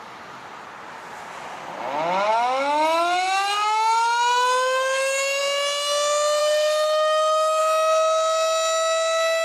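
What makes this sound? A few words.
siren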